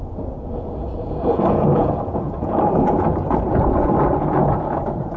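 Car cabin noise on a wet road: a low rumble that grows louder and rougher about one and a half seconds in, full of small knocks and crackles like spatter and bumps on the car body.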